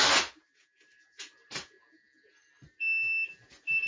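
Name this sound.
embroidery machine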